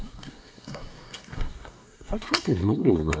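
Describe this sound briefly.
Footsteps and trekking-pole tips striking a rocky dirt trail make a steady run of light clicks and crunches.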